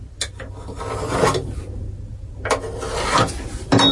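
A pencil scratching along a speed square on a fiberglass engine bed in a few drawn strokes, marking lines. A sharp knock about four seconds in is the loudest sound.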